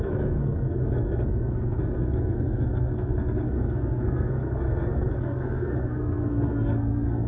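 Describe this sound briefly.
Racing kart engine heard from onboard the kart, running continuously at a loud level. Its pitch rises and falls as the throttle is worked through the corners.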